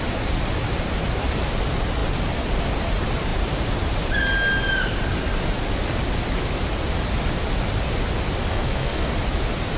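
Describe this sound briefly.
A loud, steady rushing hiss runs throughout. Through it a black woodpecker calls.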